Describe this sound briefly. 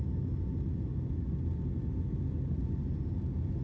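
Cabin noise of a Boeing 757-200 in its climb after takeoff, heard from a window seat inside the cabin: the jet engines and airflow make a steady low rumble with a faint steady tone.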